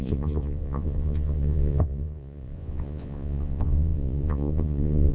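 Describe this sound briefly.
Wind rumbling on the microphone over a fishing kayak, with scattered light clicks and knocks from the rod, reel and kayak gear.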